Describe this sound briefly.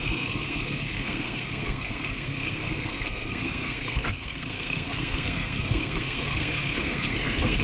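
Dirt bike engine running.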